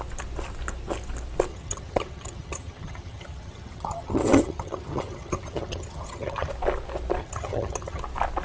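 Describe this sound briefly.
A person chewing and biting raw salmon sashimi: a run of many small mouth clicks.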